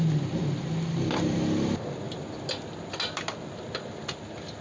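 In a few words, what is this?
hand tools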